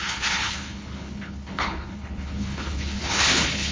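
Scraping and light knocking from handling a wooden hanging rail held against the wall while its remaining screw holes are marked. There is a louder scrape about three seconds in and a sharp knock near the end.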